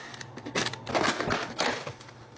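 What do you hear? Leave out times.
Plastic candy-bar wrappers crinkling and rustling as wrapped candy is packed piece by piece into a turntable snack organizer.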